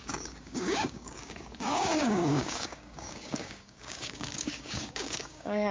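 Zipper of an Adidas backpack being pulled open in several short noisy strokes, with the bag rustling. A short falling vocal sound comes about one and a half seconds in.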